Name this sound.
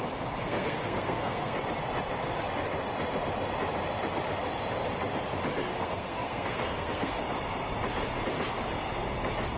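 freight train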